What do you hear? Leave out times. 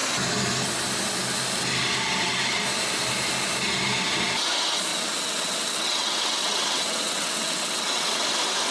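Lathe running with its cutting tool shaving long ribbons off a spinning workpiece: a steady cutting hiss over a low machine hum.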